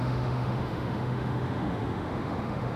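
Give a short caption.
Heavy trailer truck approaching slowly in the distance: a steady low engine hum over even road and traffic noise.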